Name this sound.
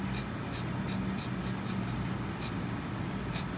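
fountain pen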